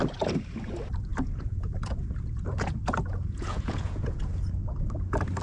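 Water lapping against the hull of a drifting Sea-Doo jet ski, over a low steady rumble, with scattered small clicks and taps and one louder tap near the end.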